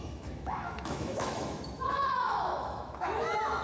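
A badminton racket strikes a shuttlecock with a sharp crack about one and a half seconds in. A player's loud voice then calls out for a second or two, echoing in the large hall.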